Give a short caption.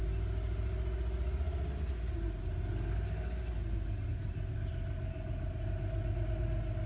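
Small boat's outboard motor running slowly with a steady low hum.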